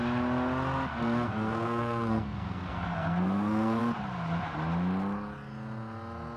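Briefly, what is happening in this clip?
A car engine revving hard during drifting.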